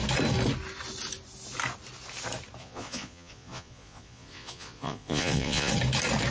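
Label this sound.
sewing machine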